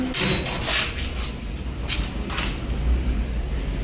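Sliding metal bolt latch on a welded-mesh kennel gate being worked by hand: a sharp metallic clack about a third of a second in, a softer click about a second in, then a few faint knocks.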